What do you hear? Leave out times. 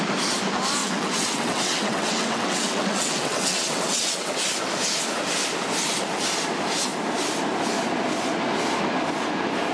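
Two Italian-built Mallet steam locomotives working a train up the grade, their exhaust chuffing in a rapid, even beat.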